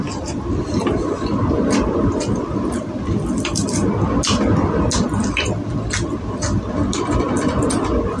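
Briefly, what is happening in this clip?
Close-up eating sounds of a person chewing fried quail and rice by hand: wet mouth smacks and many short sharp clicks at an irregular pace.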